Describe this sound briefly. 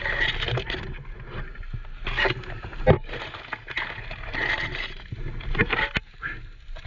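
Tall grass and dry leaves rustling and scraping against the camera and an airsoft rifle as the wearer moves through brush, with a steady low rumble of handling noise on the microphone.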